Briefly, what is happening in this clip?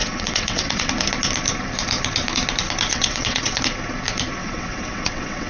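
A metal fidget spinner being spun and handled on a glass tabletop, making bursts of rapid clicking ticks.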